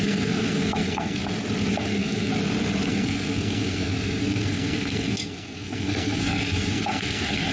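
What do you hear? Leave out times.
Onion, barley and diced vegetables sizzling in a pot while a wooden spoon stirs them, with scrapes and light knocks of the spoon against the pot.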